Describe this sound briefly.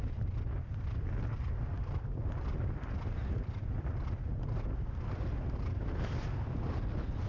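Thoroughbred horse galloping cross-country, heard from a helmet camera with heavy wind rumbling on the microphone.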